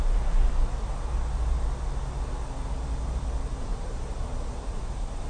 Dorridge, West Midlands, UK - Garden 19
3 minute recording of my back garden recorded on a Yamaha Pocketrak